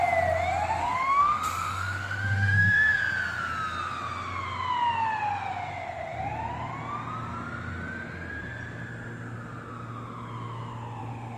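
Fire engine's siren on a slow wail, rising and falling in pitch about every six seconds, with the truck's engine rumbling underneath. Both fade steadily as the truck drives away.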